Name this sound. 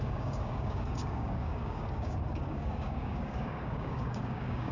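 outdoor ambience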